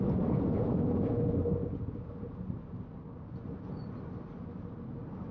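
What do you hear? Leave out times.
Taxi on the road.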